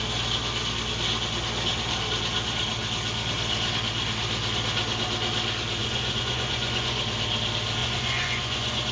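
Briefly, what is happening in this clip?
Tractor-driven Foley Belsaw M-14 circle sawmill.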